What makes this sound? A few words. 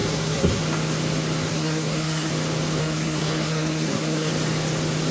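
hum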